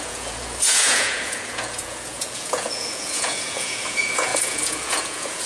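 APF-200 hamburger patty forming machine running, with a low steady hum and irregular metallic clicks and clanks from the forming mechanism and wire-mesh conveyor. A sudden loud hiss about half a second in fades within half a second.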